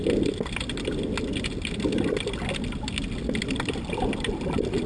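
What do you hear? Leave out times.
Underwater sound picked up by a submerged camera: a faint low wash of water with scattered sharp clicks and crackles.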